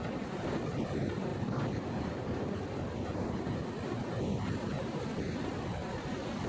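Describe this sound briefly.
Hydraulic log-grapple crane running with a steady, unbroken drone as it swings its boom and lifts logs; no separate knocks or clatter stand out.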